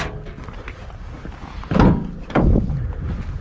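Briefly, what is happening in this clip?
Gear knocking and rattling against a Ford F-150 pickup.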